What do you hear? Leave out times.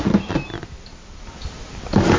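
Cardboard box being handled and turned over.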